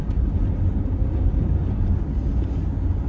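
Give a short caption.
Steady low rumble inside a moving car's cabin: road and engine noise while driving.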